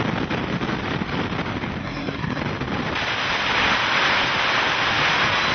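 Hurricane-force wind rumbling on the microphone with driving rain. About three seconds in, the sound changes abruptly to a louder, brighter hiss of wind-blown rain and sea spray.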